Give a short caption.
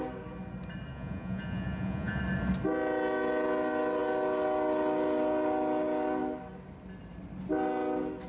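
Union Pacific diesel freight locomotives passing close by. The multi-chime air horn sounds a series of short and long blasts over the steady rumble of the engines and wheels on the rails.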